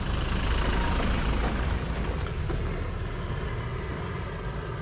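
Toyota Hilux pickup driving slowly past on a tarmac lane, engine running and tyres on the road. It is loudest about a second in, then slowly fades as it moves away.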